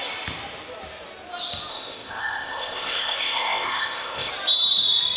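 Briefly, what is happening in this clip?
A basketball being dribbled on a hardwood gym floor, with sharp bounces echoing in a large hall.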